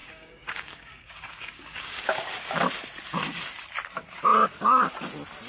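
Two puppies play-fighting, growling and giving short yaps, the loudest two yaps coming close together about four and four and a half seconds in, with dry bamboo leaves rustling under them.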